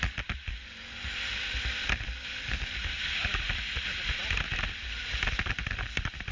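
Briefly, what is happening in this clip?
A loose GoPro in its snap-in mount rattling and clacking in quick, irregular knocks as the vehicle rides over a rough, potholed road, over steady wind noise and a low engine rumble.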